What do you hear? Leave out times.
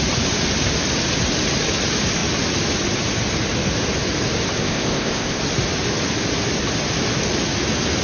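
Waterfall pouring close to the microphone: a steady, loud rush of falling water and spray, heard from a rock overhang behind the falling water.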